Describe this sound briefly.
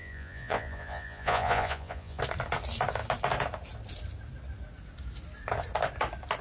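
Fresh bean pods (feijão verde) being split open and shelled by hand into a plastic bowl: faint scattered snaps and tearing of the pods, in short clusters.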